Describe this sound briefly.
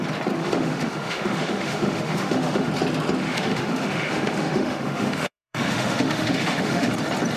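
Tractor diesel engine running close by, with steady mechanical clatter from the seed drill.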